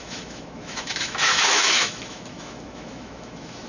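Hook-and-loop fastener on a blood pressure cuff ripped apart as the cuff is opened out: one short rasping rip of about half a second in the middle, after a few soft rustles of the cuff fabric.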